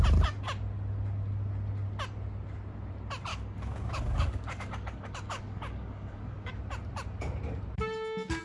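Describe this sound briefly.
Zebra finches giving many short, repeated nasal calls over a steady low hum.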